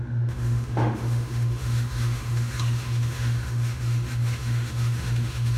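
A hand squishing and mixing raw minced chicken with egg and spices in a plate: wet squelching with small clicks, and a knock about a second in. Under it runs a low hum that pulses about twice a second.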